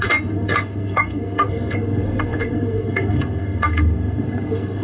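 A metal spoon clinking and tapping against steel vessels as thick strained curd (dahi) is scraped out into a steel bowl: about a dozen sharp, irregular clinks.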